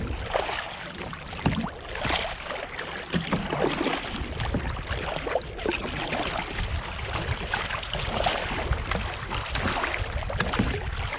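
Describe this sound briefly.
Double-bladed kayak paddle dipping and pulling through choppy sea water in irregular strokes, with water splashing and slapping against the plastic hull of a sit-on-top kayak.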